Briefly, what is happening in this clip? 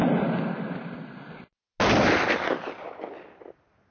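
Mortar blasts one after another.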